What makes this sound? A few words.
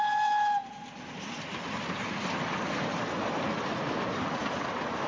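steam whistle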